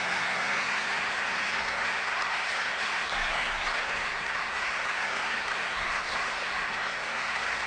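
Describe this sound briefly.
A concert audience applauding steadily after a piece.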